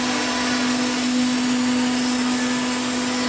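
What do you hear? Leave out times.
Woodmaster CNC profile-cutting machine's router spindle running with a steady high whine as the bit cuts clamped wooden pieces, under a loud hiss from a compressed-air blow gun clearing sawdust.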